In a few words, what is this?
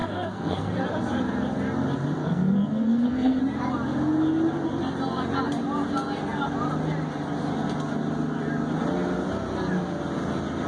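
bus engine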